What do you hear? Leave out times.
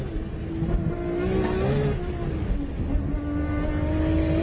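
Engine of a heavily tuned Toyota Supra under full-throttle acceleration at high speed, heard from inside the car. The engine note climbs steadily in pitch, dipping at gear changes.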